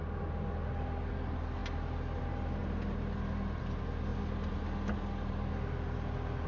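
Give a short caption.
A 1993 JCB 214SMC backhoe loader's 92 hp diesel engine runs steadily as the machine is driven.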